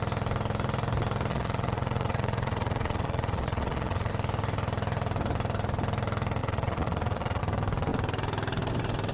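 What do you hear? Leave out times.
A boat's engine running steadily at an even speed, loud and close, as the boat moves across the water.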